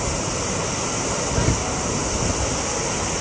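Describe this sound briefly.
Water rushing and churning through the open sluices of a canal lock gate as the lock chamber fills, a steady loud rush. Gusts of wind buffet the microphone now and then.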